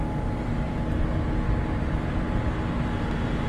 Wasted Sound
‘‘With the wasted sounds it is discussable if the sound is useful or not. It might in most cases not be useful. But what we have to consider is that the sound is often a side product of a very useful thing, which proves again that you have to have waste to be productive.’’